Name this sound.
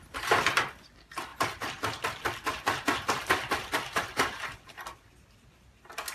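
tapping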